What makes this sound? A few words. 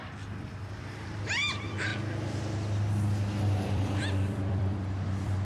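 dog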